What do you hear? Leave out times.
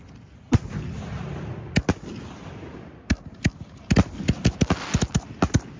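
Canister aerial firework shells fired from a mortar rack, bursting overhead.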